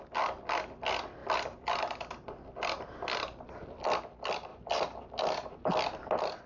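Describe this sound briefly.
Hand screwdriver driving screws into a particleboard panel.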